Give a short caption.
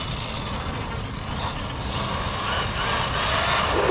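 Arrma Fury 2WD short course RC truck on a top-speed run with a 3S LiPo battery.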